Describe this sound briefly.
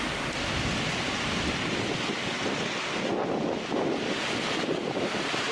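Wind buffeting the microphone over steady outdoor sea noise.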